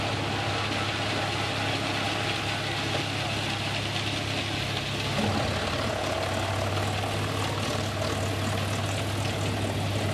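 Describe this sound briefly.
Fendt 939 tractor running a wood chipper under load as logs are fed in: a steady engine note under the continuous noise of wood being chipped and the chips blown out.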